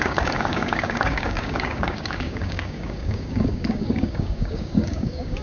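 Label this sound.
applause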